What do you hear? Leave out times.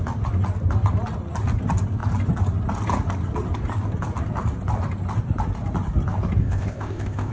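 A horse's hooves clip-clopping steadily on stone paving as it pulls a metal carriage.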